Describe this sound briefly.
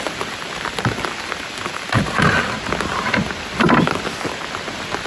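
Steady rain falling on a lake's surface, an even hiss of countless drops. A few sharper close knocks stand out.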